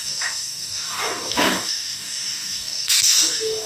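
Two sharp clicks about a sixth of a second apart, about three seconds in, followed at once by a short burst of noise. Fainter soft noises come earlier.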